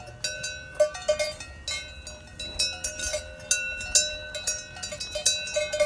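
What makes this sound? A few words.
cowbell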